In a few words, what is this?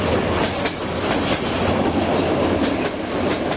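diesel train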